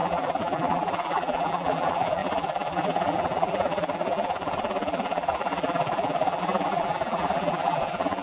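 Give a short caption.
U.S. Coast Guard MH-60 Jayhawk helicopter running on the ground with its rotors turning: a loud, steady, rapid chop of the blades over a high, even turbine whine.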